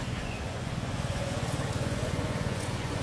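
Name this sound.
vehicle engine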